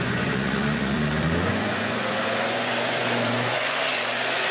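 Land Rover Discovery Td5's five-cylinder turbodiesel revving hard under load as the truck climbs out of a muddy rut. The engine note rises over the first second or two, then holds high and eases off near the end.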